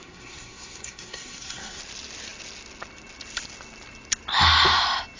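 Close-up eating sounds of chicken feet being chewed and sucked: faint clicks and smacks, then near the end a loud breathy exhale through the mouth lasting under a second.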